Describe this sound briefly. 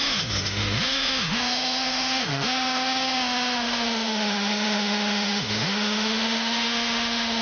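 Foster FK 38-21 21V cordless drill boring into a stone block.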